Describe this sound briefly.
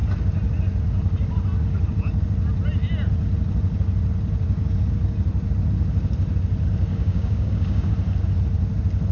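ATV engine idling steadily close by, a constant low rumble.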